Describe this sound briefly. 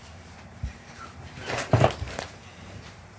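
A few dull thumps and a short noisy rustle of handling and movement.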